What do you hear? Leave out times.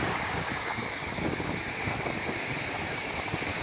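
Sea waves breaking and washing on the shore, with wind buffeting the microphone.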